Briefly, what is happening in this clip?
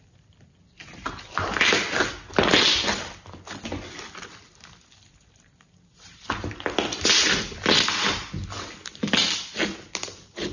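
A large batch of slime with clay, eye shadow and glitter mixed in, being stretched, squeezed and kneaded by hand, making squishing sounds in bursts with short pauses between handfuls.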